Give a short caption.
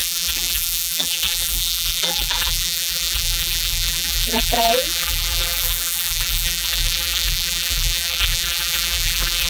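Frog pieces, chilies and curry paste stir-frying in a large metal wok: a steady sizzle, with frequent sharp scrapes and clinks of a metal spatula against the pan.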